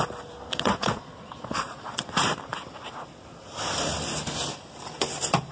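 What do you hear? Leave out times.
Corrugated plastic vacuum hose being pushed and worked onto a 3D-printed port adapter on a steel blast cabinet.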